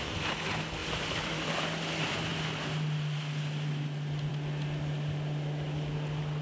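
Outboard motorboat running at planing speed: a steady engine drone that grows louder about three seconds in, over the rush of water spray and wind noise.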